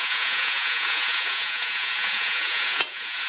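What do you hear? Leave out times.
Sliced onion and chicken-breast sundae (Korean sausage) frying in a nonstick pan on a gas stove, sizzling.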